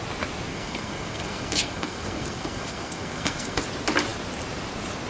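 Scattered light plastic clicks and rattles from an Activity Turn Around cat treat toy as a cat pushes its treat-filled tube on the rod, with a quick cluster of clicks a little past halfway.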